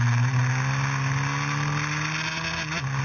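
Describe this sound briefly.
Honda CRF450X's single-cylinder four-stroke engine under hard riding.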